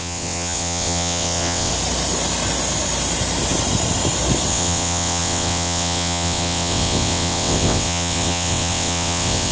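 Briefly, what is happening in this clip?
Steady hiss of compressed air from the Volvo 780 semi truck's air suspension, with a few faint knocks of work on the frame.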